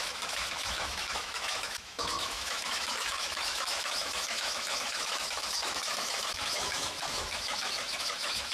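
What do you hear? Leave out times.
Hand wire whisk beating duck eggs in a stainless-steel bowl: a fast, continuous run of metallic clicking and scraping against the bowl.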